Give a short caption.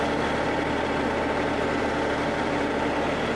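John Deere compact tractor's diesel engine running steadily as the tractor drives slowly with a landscape rake on the three-point hitch.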